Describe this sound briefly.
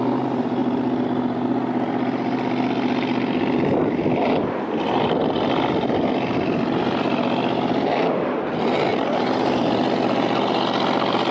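Supercharged drag boat engine running at a steady pitch as the boat cruises across the water.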